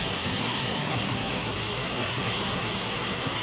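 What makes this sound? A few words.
noise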